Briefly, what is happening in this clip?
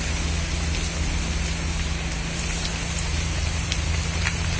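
Spray from a long fibre spray pole hissing and pattering onto arecanut palm fronds like rain, over a steady low hum.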